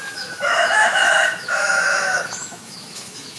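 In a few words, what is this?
rooster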